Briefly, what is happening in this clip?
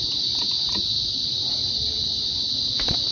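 Steady, high-pitched chorus of night insects, crickets by the sound of it, with a few faint clicks over it.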